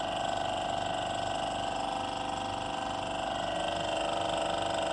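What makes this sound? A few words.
machine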